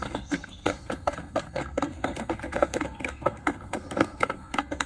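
Chickens pecking feed from plastic bowls: rapid, irregular clicks of many beaks striking the bowls and ground, with soft clucking now and then.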